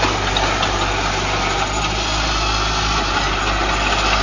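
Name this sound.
diesel engine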